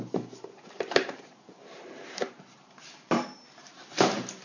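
A cardboard hockey-card box being handled and opened by hand: a scattering of sharp taps and knocks of cardboard, with the loudest knock near the end.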